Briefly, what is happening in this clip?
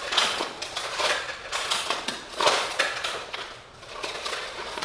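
Stainless steel plate armour and mail clinking and rattling as the wearer moves, turns with a sword and lifts his arms.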